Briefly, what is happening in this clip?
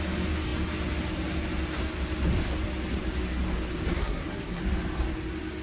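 Cabin noise inside a Heuliez GX337 Linium battery-electric city bus on the move: a low road and tyre rumble under a steady, thin whine from the electric drive, with a few light rattles.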